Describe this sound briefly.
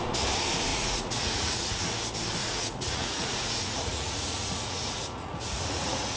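Gravity-feed Fuji spray gun spraying black paint: a steady hiss of atomising air, cut off briefly many times as the trigger is released between passes.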